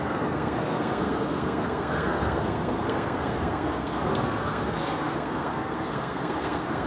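Steady outdoor background din with a few faint, short, high bird chirps scattered through it.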